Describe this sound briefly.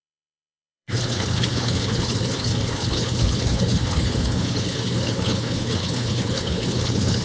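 Batter-coated onion fritters frying in hot oil in a cast-iron skillet: a steady sizzle full of small crackles.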